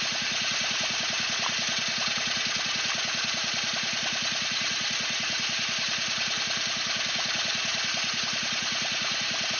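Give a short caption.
Electric starter cranking a Polaris Scrambler 50's engine with the spark plug removed.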